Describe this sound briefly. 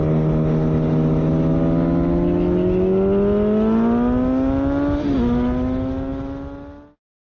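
Sport motorcycle engine running under way, its pitch climbing slowly as it accelerates and dropping sharply at each upshift.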